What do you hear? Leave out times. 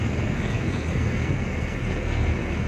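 Light goods truck on the move.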